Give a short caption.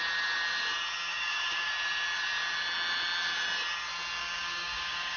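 Hand-held electric air blower running with a steady whine and rush of air, blowing wet acrylic paint outward into a bloom on a canvas.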